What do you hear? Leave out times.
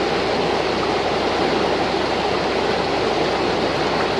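Shallow river rapids rushing steadily over rocks, an even, unbroken wash of water.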